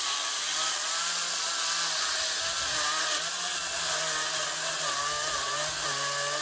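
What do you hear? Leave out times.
Makita DUC405Z 36-volt cordless electric chainsaw cutting into a tree stump. Its motor whine wavers in pitch as the chain loads up in the wood.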